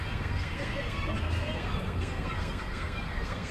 YongJing Park, Taipei City - Sitting in the park
Sitting in the park, Far from the construction site noise, Birds singing
Sony PCM D50+ Soundman OKM II
Taipei City, Taiwan, 27 April 2014